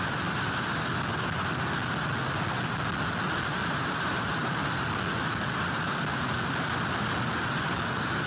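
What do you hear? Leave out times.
Hurricane wind and rain on a pier webcam's microphone, mixed with breaking surf: a loud, steady rushing noise that never lets up.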